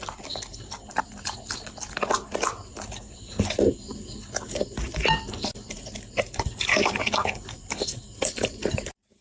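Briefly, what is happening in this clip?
A dog eating close to the microphone: irregular crisp bites and crunches with chewing in between.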